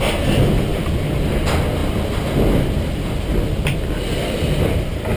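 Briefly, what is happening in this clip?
Small screwdriver turning screws into the plastic back case of a hand-held RC transmitter, with faint rubbing and handling of the case.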